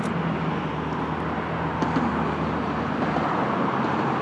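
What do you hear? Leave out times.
Steady engine and traffic noise.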